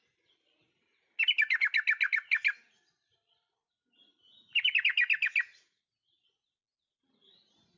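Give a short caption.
Yellow-vented bulbul singing.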